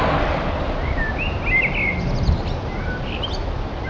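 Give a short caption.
Outdoor nature ambience.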